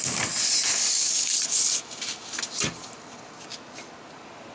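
Paper rustling and rubbing with a few small clicks for about two seconds, then a single sharp tap near three seconds, then faint room tone.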